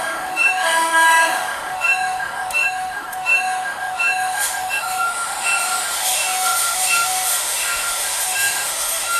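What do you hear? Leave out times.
MTH 408E model electric locomotive's Proto-Sound 3 sound system.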